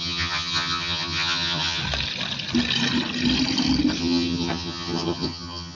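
Liquid poured in a steady stream from a plastic jug into the narrow neck of a plastic sprayer bottle, splashing as the bottle fills.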